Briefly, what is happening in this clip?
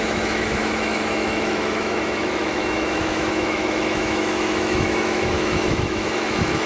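Pressure washer jet hissing against a car's wheel and wheel arch.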